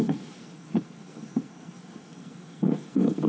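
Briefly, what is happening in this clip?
A metal through-hull spout fitting scraping and knocking in a hole in a hollow plastic boat hull as it is pushed and twisted in for a test fit, in several short bursts of rubbing.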